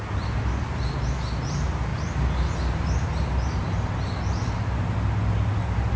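Outdoor ambience: a steady low rumble and hiss, with small birds chirping repeatedly and more quietly above it.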